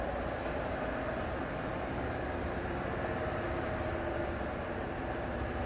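Metro train noise: a steady rumble with a few held, slightly shifting hum tones, heard inside a carriage standing at a station platform with its doors open.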